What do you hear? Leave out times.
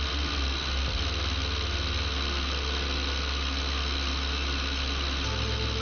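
de Havilland Tiger Moth biplane in flight, heard from a camera on the wing: a steady engine and propeller drone under heavy wind rush on the microphone.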